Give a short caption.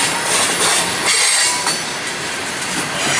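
Freight train rolling past: flatcars loaded with steel pipe and covered hoppers, their steel wheels squealing against the rails in thin, high, wavering tones.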